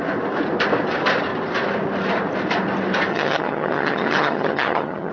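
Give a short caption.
A fishing boat tying up at a wharf: a steady low engine hum under a noisy bed.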